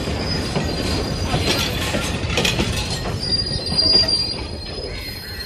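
Passenger train coaches rolling along the track: a steady low rumble with a few knocks, and a thin high squeal from the wheels that comes and goes, strongest a little after the middle.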